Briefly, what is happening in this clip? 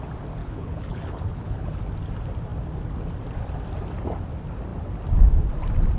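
Low, uneven rumble of harbour ambience around a departing cruise ship, swelling several times, over a faint steady hum.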